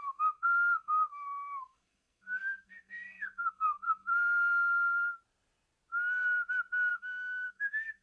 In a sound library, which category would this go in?
Sound effects > Human sounds and actions